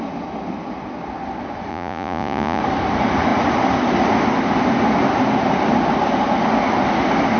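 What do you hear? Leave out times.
Electric trains running through station platforms one after another, the steady rumble and clatter of wheels on rails.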